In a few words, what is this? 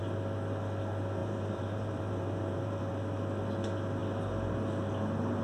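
aquarium pump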